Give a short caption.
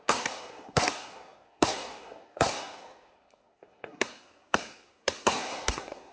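Consumer fireworks launching in quick succession, a rapid run of sharp launch thumps and aerial bangs with crackle.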